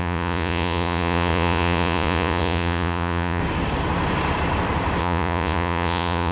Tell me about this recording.
A populated bus stop used by hundreds of students. The rumbling of buses followed by the occasional conversations of university students. Recorded with binaural microphones.